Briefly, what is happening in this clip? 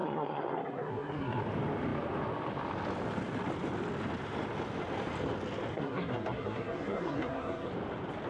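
Volvo FH13 540 8x4 plow truck's 13-litre straight-six diesel running as the truck approaches and passes, with the rush of the front plow blade pushing snow.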